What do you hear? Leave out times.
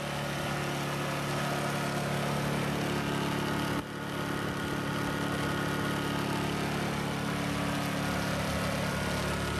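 Honda EU2000i inverter generator's small single-cylinder four-stroke engine running steadily.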